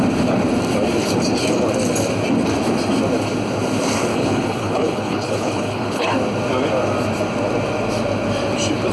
Rue de Menilmontant, Paris, France - Ménilmontant subway
In the subway from Menilmontant to Alexandre Dumas.